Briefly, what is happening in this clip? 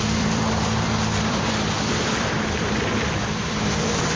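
Yamaha personal watercraft (jet ski) engine running at speed, with water rushing and spraying along the hull.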